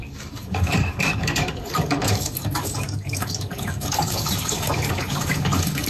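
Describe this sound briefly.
Tap water running steadily into a stainless steel kitchen sink while dishes are washed, with a few light knocks now and then.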